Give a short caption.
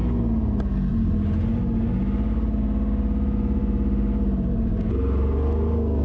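Enclosed lifeboat's diesel engine running under way, heard loud from inside the cabin, its pitch rising and falling slightly with the throttle.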